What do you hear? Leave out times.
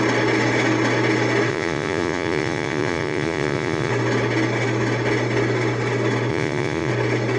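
Passenger train cars rolling past on the rails behind a receding steam locomotive: a steady rumble and hiss that slowly fades.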